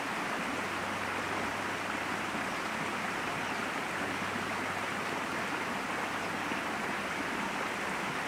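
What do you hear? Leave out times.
Steady rushing of a flowing river or stream.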